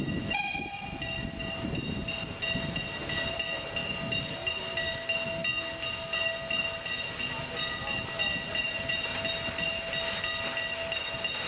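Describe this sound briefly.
Steam locomotive running slowly, with a steady hiss of steam and rattle of the running gear.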